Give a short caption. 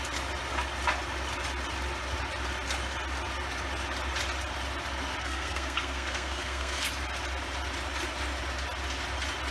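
Antonio Carraro TRX 9900 tractor running with its rotavator churning greenhouse soil: a steady engine drone under irregular sharp clicks and clatter from the tiller.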